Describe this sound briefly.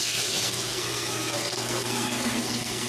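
Food sizzling in a frying pan over a gas burner.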